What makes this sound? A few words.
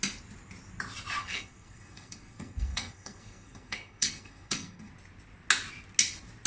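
spoon on pan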